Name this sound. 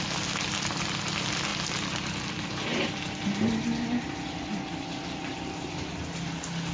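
frying food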